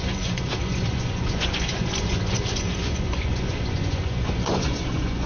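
Clothes being scrubbed and wrung by hand in a plastic tub of soapy water, with soft wet rubbing and scattered light clicks over a steady low rumble. One sharp knock about four seconds in is the loudest sound.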